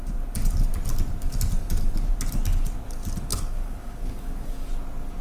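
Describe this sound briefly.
Typing on a computer keyboard: an irregular run of keystrokes.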